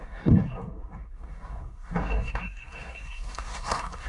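A sharp knock about half a second in, then scattered scuffing and softer knocks: a caver's boots and gear against rock while moving through a tight passage.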